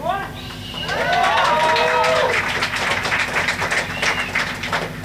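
A small audience clapping and calling out briefly, with a few whoops, in a quiet gap between songs at a live rock show. The clapping swells about a second in and dies away near the end.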